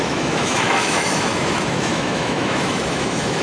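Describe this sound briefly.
Fish-net knotting machines running in a factory hall: a loud, steady, dense mechanical clatter.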